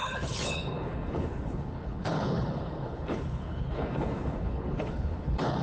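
Ceremonial salute guns firing blank rounds: two loud booms about three seconds apart, each with an echoing tail, over a steady low rumble.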